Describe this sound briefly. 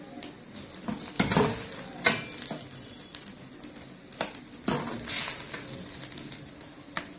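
A steel ladle scraping and scooping fried rice out of a pan and onto a plate, with irregular scrapes and clinks of metal on metal.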